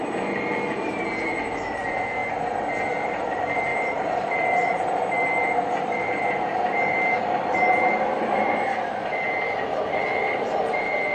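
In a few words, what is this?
reversing beeper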